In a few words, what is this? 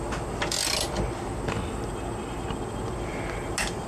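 ratchet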